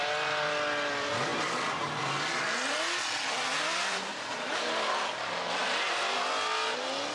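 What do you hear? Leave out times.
Drift car at full throttle with its tyres squealing through a slide.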